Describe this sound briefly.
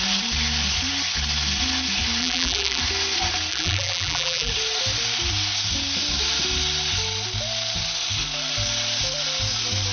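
Wiener sausages sizzling in an oil-free nonstick frying pan, the last of the boiling water cooking off until they fry in their own fat. The sizzle is a steady hiss, with the pan being shaken and the sausages moved about.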